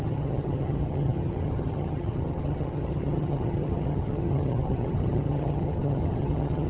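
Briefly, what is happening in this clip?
Steady road and tyre noise heard inside a Toyota Corolla's cabin while driving at a constant speed on a snow-covered road, a low even rumble with no change.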